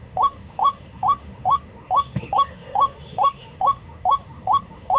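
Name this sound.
waterhen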